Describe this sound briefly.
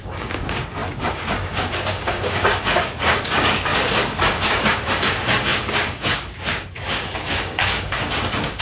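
Cats scratching and digging in cat litter in a litter box: a gritty, rapid scraping that comes in runs.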